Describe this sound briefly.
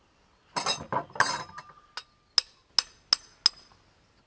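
Metal parts being handled.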